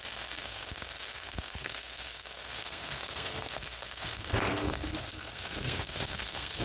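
Cheese-and-vegetable fried rice sizzling and crackling in a hot pan, with a metal spoon stirring and scraping through it.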